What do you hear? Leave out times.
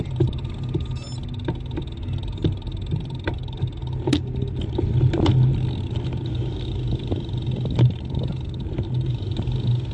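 Bicycle rolling downhill on a paved road, picked up by a camera mounted on the bike: a steady hum of the ride, broken by scattered sharp knocks and rattles.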